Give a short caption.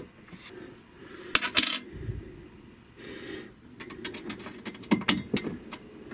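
Irregular small metallic clicks and clinks of a nut, lug and hardware being fitted and tightened by hand onto the positive DC input terminal stud of a power inverter.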